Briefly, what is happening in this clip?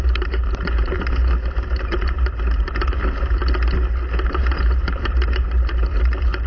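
Steady, loud wind rumble buffeting a bicycle-mounted camera's microphone while riding across grass.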